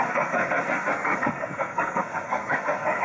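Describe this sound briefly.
Southern Railway S15 class 4-6-0 steam locomotive No. 825 working a train, its exhaust beats coming in a steady, even rhythm.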